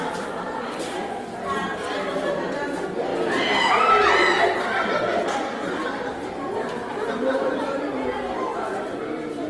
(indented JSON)
{
  "title": "Calabuso North, Tagaytay, Cavite, Filippinerna - Tagaytay People´s Park in the Sky #1",
  "date": "2016-07-17 10:31:00",
  "description": "Tourists gather on the roofed open panoramic view place at the upper platform of \"Palace in the Sky\", the unfinished mansion from the Marcos period in the eighties, now a tourist attraction with widespread views from the top of the inactive stratovulcano Mount Sungay (or Mount Gonzales). Someone from the Tagaytay Picnic Grove is showing a big white snake. WLD 2016",
  "latitude": "14.14",
  "longitude": "121.02",
  "altitude": "733",
  "timezone": "Asia/Manila"
}